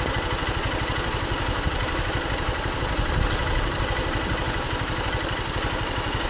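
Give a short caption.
Motorcycle engine idling steadily.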